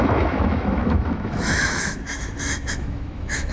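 A deep rumble like thunder fades away, and over it a woman takes several sharp, heavy gasping breaths as she wakes with a start.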